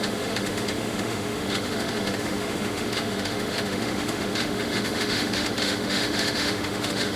A. Juozapavičiaus pr., Kaunas, Lithuania - Old air conditioning unit
An old air conditioning unit, recorded with ZOOM H5.